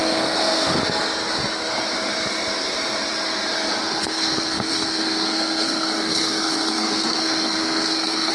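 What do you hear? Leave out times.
Craftsman 5.5 HP wet/dry shop vacuum running with a steady whine and rushing air.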